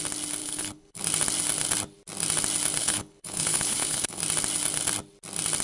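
Loud static-like hissing over a steady low hum, coming in blocks about a second long with short breaks between them, starting abruptly.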